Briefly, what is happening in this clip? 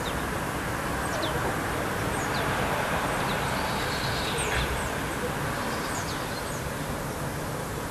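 Birds chirping, many short high chirps scattered throughout, over a faint steady outdoor background hiss.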